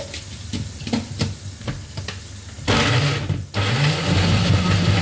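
A spatula clicks against a wok over light frying. About three seconds in, an electric kitchen blender switches on with a sudden burst, cuts out for a moment, then runs on with its motor pitch rising as it grinds chillies, candlenuts and garlic into a spice paste.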